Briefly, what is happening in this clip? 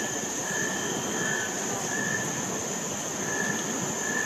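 Insect chorus.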